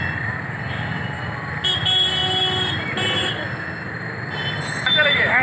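Busy street noise with people talking, cut by short high-pitched vehicle horn toots around one and a half seconds in and again about three seconds in.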